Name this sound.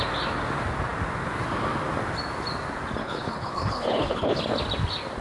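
bird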